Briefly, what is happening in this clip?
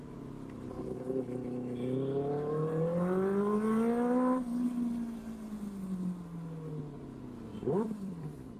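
Benelli 600i's inline-four engine revving through a loud exhaust while riding, the revs climbing and dropping again and again.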